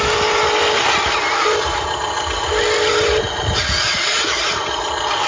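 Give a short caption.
Radio-controlled dump truck's electric drive motor and gearbox whining in short on-off bursts as the throttle is worked, with the low rumble of the truck moving over dirt.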